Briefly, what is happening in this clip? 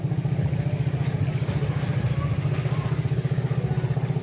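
A small engine running steadily at an even speed, with a low, rapid chugging that neither rises nor falls in pitch.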